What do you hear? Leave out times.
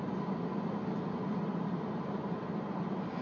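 Freight train of hopper cars rolling past with a steady low rumble.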